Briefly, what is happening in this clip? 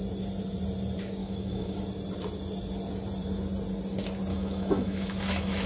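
Aluminium cooking pot and its metal lid knocking and clattering over a steady low hum.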